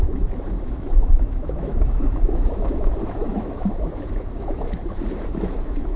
lake Koprinka, Bulgaria - Lake Koprinka 01'15
The sound of water in the peacefull lake Koprinka. Recorded with Zoom H1
27 August 2016